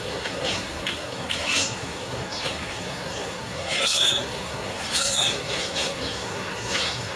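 Birds chirping: short high calls every second or so, a denser cluster about four seconds in, over steady background noise.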